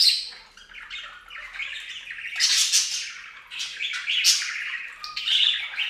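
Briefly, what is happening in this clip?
Budgerigars chattering continuously, with frequent sharp squawks and chirps.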